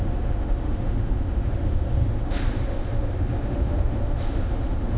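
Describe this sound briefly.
Rubber-tyred automated people-mover train running through its tunnel.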